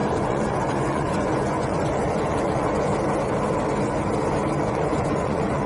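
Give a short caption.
A backhoe-mounted hydraulic chain saw (Dazzini QST3000D on a Caterpillar 432F2 backhoe loader) cutting into a marble block, over the loader's diesel engine running steadily.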